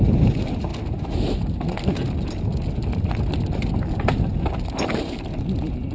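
Mountain bike riding over a rough, rocky trail: tyres rumbling and crunching on stones, with the bike clattering and knocking over bumps.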